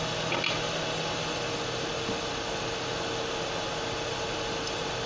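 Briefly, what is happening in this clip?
Steady mechanical hum from a small running machine.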